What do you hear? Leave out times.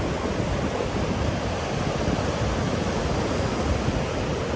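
Ocean surf: small waves breaking offshore and washing up a sandy beach, a steady rushing hiss.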